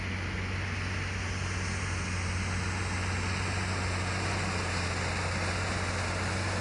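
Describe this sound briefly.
Diesel engine of a loaded Hino 500 dump truck running as the truck drives up close, a steady low engine drone that grows louder as it approaches.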